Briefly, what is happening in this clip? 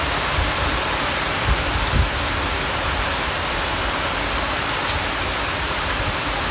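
Heavy summer rain pouring steadily. A few short low thumps of wind on the microphone.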